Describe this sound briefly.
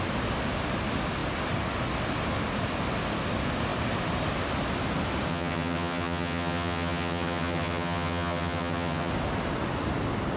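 White-water mountain river rushing over boulders, a steady, even roar.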